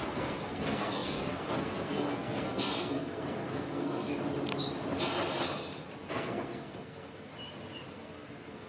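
Streetcar running, heard from inside the car: a steady rumble of motors and wheels on rail, with a few knocks over the track and brief high wheel squeals. The noise drops noticeably about five and a half seconds in.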